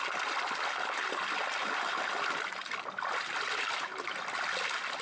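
Water sloshing and splashing in a plastic basin of soapy, foamy water as a hand scrubs a toy in it, a steady wash of splashing throughout.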